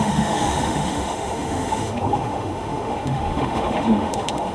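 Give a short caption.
A scuba diver breathing underwater through a regulator.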